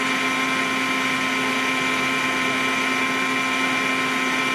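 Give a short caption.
Preethi Zodiac 2.0 1000-watt mixer grinder running, grinding dry rice in its steel jar.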